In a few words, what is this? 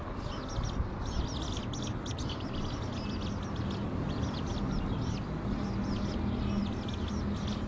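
chicken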